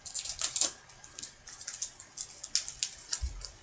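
Hockey trading cards being flipped through by hand, the card stock sliding and snapping with crisp clicks and rustles. A dense flurry comes in the first second, then scattered ticks, with a dull bump about three and a half seconds in.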